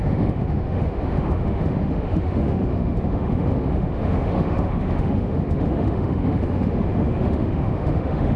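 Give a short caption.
Kawasaki Z1000 inline-four motorcycle engine running at road speed under heavy wind rush over the microphone.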